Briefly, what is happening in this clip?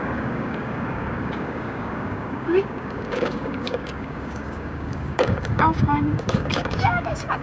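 Plastic sand toys knocking and clattering against a plastic bucket as a small dog drops them in, in scattered bursts over a steady outdoor hiss.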